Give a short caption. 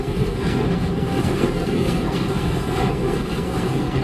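Interior running sound of a KiHa 40 series diesel railcar on the move: a steady diesel engine hum mixed with wheel-on-rail noise, with occasional clicks from the track.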